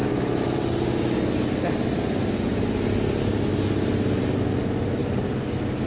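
Steady drone of machinery running, a low hum holding several steady pitches with no change in level.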